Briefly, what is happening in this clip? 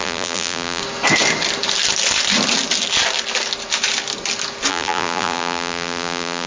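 Trading-card pack wrapper crinkling and tearing as it is opened and the cards pulled out.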